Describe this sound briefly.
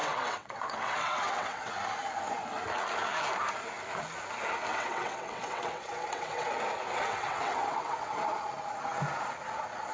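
Plastic toy excavator pushed by hand across the floor, its tracks and wheels running with a steady mechanical noise.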